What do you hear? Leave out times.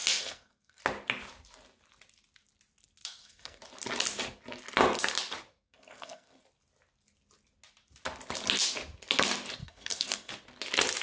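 Hands squeezing and kneading bead-filled crunchy slime: dense crackling, popping and squishing in bursts, one handful after another.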